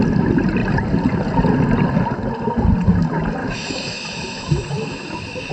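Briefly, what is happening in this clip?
Scuba diver breathing through a regulator underwater.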